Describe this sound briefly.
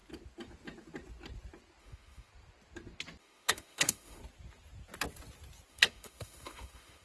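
Irregular clinks, taps and scrapes of a metal hand tool against concrete blocks during block-wall work, with sharp knocks scattered throughout.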